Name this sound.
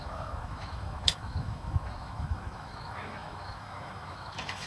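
ambience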